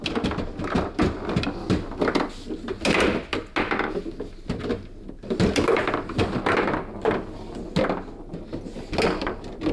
tafelvoetbal in het jongerencentrum
tafelvoetbalspel
playing table soccer in the youth centre